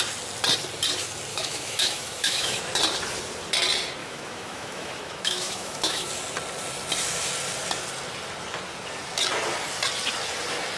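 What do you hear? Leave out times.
Metal spatula stirring and scraping in a wok, irregular clanks over a steady sizzle of chicken frying in sesame oil.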